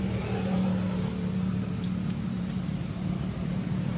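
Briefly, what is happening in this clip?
Steady low drone like a nearby engine running, holding one low pitch throughout, with no clear animal calls.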